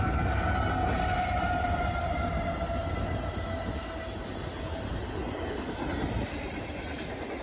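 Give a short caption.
Freight train passing.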